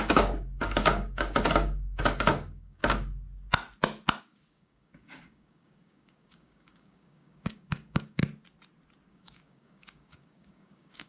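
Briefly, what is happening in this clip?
Slime being handled by hand.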